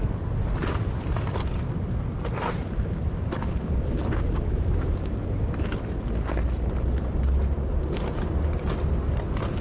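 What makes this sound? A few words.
footsteps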